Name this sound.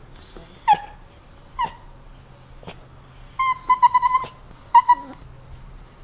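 dog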